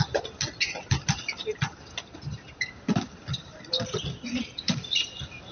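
Basketball game on a hard outdoor court: a ball bouncing in irregular thuds, with short high rubber-sneaker squeaks from players cutting and stopping.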